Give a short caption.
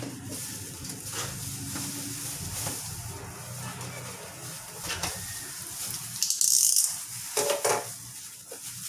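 Cardboard shipping box being cut open and unpacked by hands in crinkly plastic gloves: rustling, scraping and small clicks of cardboard and plastic film.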